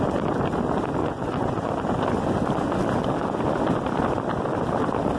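Steady wind buffeting the microphone of a camera riding on an electric bike at speed, mixed with tyres rumbling and crunching over a gravel road.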